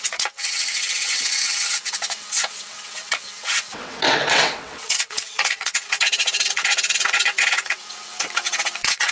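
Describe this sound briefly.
Hand sanding of birch plywood with a sanding block.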